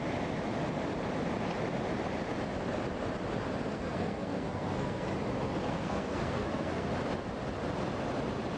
Pharo, Marseille, France - found object/heolian harp/lo-fi
a metal pipe
two horizontals holes
a lot of wind
5 January, ~18:00